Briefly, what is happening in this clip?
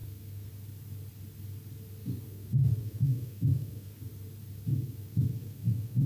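A canary pecking at seeds in a plastic feeder cup makes dull, soft taps.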